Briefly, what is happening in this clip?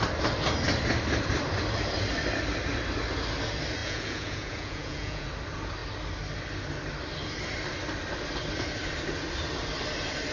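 Double-stack intermodal freight train rolling past: a steady low rumble of steel wheels on rail, with high-pitched wheel squeal coming and going in several spells and rhythmic clicking of wheels over the rail joints.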